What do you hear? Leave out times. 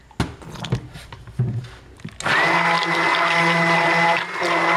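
A few light knocks and clinks of containers being handled.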